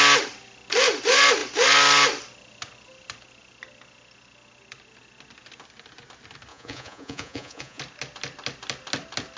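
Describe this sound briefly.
Handheld stick blender run in short pulses in a plastic pitcher of cold-process soap batter, its motor winding up to speed and down again with each pulse.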